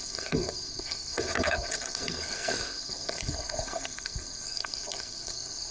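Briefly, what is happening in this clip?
Barbecued duck being eaten by hand: meat pulled apart, chewing and lip smacks as scattered short clicks.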